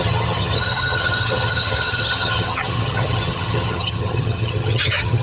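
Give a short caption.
Metal lathe running with a steady low hum.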